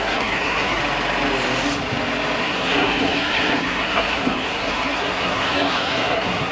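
Diesel engine of a Hyundai Robex 250NLC-3 crawler excavator running steadily.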